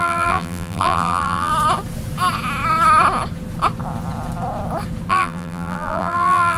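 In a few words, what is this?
baby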